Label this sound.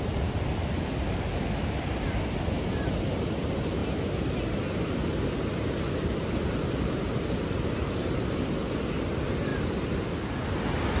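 dam spillway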